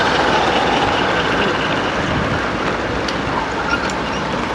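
Steady heavy rain drumming on a canopy overhead, with a small-scale garden railway train of wagons rolling past on the track. A couple of sharp clicks come near the end.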